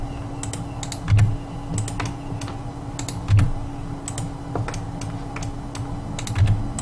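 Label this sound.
computer keyboard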